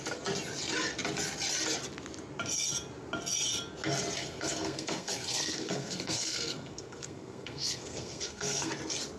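A steel spoon stirring a thin chocolate syrup mixture of cocoa, sugar, cornflour and milk in a stainless-steel pan, scraping against the metal in repeated uneven strokes with occasional sharp clinks.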